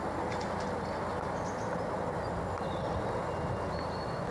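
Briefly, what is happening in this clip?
Steady outdoor background rumble and hiss, with a few faint, brief high chirps and ticks.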